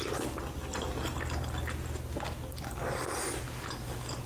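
Close-up eating sounds of a person taking in and chewing a mouthful of chicken noodles with chili sauce: a slurp of noodles, then wet chewing with small smacking clicks, and a louder, longer mouth noise a little after three seconds in.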